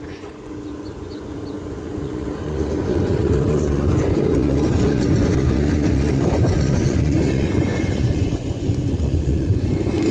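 A VR Sr1 electric locomotive hauling double-deck passenger coaches rolls slowly past close by. The rumble of wheels on rail swells as the locomotive approaches, carrying a steady hum, and is loudest about four to six seconds in as the locomotive passes. The coaches then roll by, with a faint high squeal near the end.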